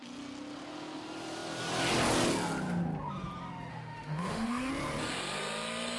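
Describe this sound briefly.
Police Ford Mustang's V8 engine revving hard, its pitch climbing and dropping again and again as it is driven through the gears and bends, with tyre squeal.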